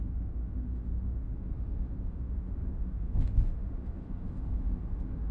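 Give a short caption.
Car cabin ambience while driving with the windows closed: a steady low rumble of engine and tyres on the road.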